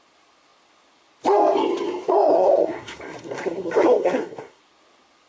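A dog barking, a run of several loud, irregular barks that starts about one and a half seconds in and stops about three seconds later.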